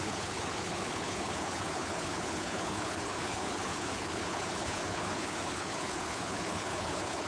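Steady rush of river water pouring over a weir spillway.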